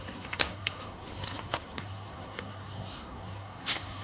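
Small nagura stones being picked up and clacking together in a gloved hand: a few light clicks, then one sharper knock near the end, over a steady low hum.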